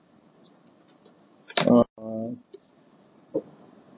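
A few faint, sparse clicks, with a sharper single click about two seconds in.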